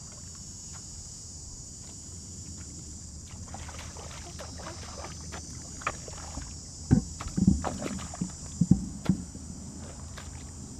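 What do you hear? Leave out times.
Steady high chirring of insects, with a low hum underneath. Over it come scattered knocks and thuds of a hoe chopping into wet mud and shallow water.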